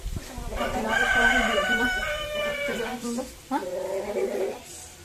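A rooster crowing: one long call of several drawn-out notes, starting about half a second in and lasting about four seconds, with a short break near the end.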